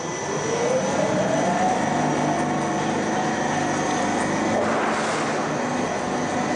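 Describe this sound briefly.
Corrugated sheet roll forming machine: its drive motor spins up with a rising whine and runs steadily with the forming rollers turning.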